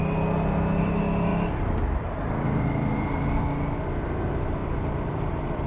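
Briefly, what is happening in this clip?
Aprilia RS 457's parallel-twin engine accelerating through the gears.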